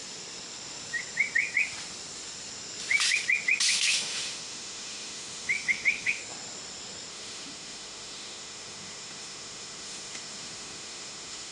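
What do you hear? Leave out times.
Forest ambience: a steady high insect drone.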